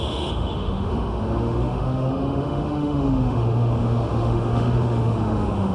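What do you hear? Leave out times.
Busy city street traffic heard from above: a steady hum of cars and trucks.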